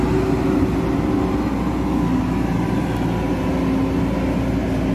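Hidromek 102B backhoe loader's diesel engine running under load as the machine drives and turns with a full front bucket, its note holding steady with small rises and falls.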